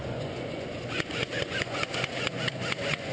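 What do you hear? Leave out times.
Airsoft guns firing in a warehouse.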